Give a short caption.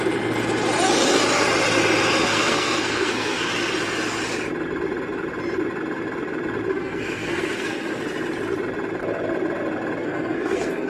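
Simulated engine sound from the speakers of 1/16-scale RC tank and truck models, running steadily.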